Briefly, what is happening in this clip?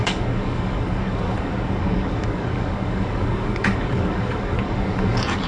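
Opening a can of canned ham.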